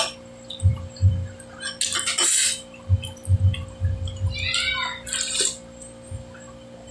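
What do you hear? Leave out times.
Someone eating noodle soup up close: spoonfuls of broth and noodles slurped in short hissing pulls, soft chewing in quick runs, and a metal spoon clicking against the bowl.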